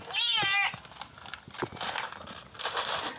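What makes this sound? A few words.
cat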